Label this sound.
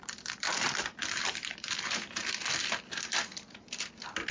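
plastic bag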